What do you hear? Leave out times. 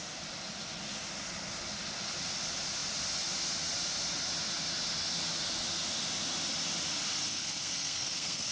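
Shorts SD360's twin Pratt & Whitney Canada PT6A turboprop engines running at close range: a steady loud rush and whine of turbines and propellers.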